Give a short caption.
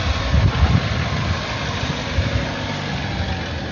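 Jeep engine running at low revs as the Jeep crawls up a rock climb, its pitch rising and falling with the throttle. Scattered knocks throughout.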